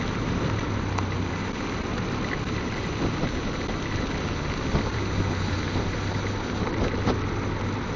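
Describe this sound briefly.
A motorcycle running steadily at riding speed, a constant low engine drone under the hiss of rain and wet road.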